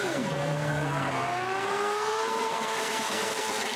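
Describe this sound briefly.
Motorcycle engine held at high revs during a rear-tyre burnout.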